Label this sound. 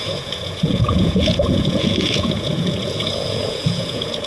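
water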